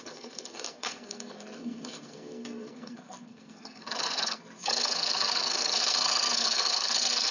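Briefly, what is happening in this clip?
Hand sanding: coarse sandpaper rubbed briskly back and forth against a wooden stick in a few spells of scratchy strokes.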